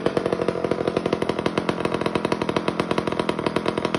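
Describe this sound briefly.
Old Homelite Super Wiz bow-bar chainsaw's two-stroke engine running steadily, firing in rapid, even pulses.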